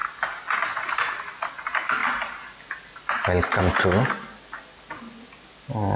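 Typing on a computer keyboard: a quick run of key clicks for the first few seconds, then a few scattered clicks near the end.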